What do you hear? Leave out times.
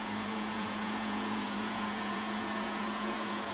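Steady hum of running kitchen equipment: a constant low drone under an even rushing noise.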